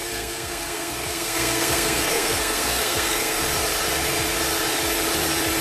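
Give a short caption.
Kent 150 W electric hand mixer running steadily with its beaters whipping fresh cream in a glass bowl.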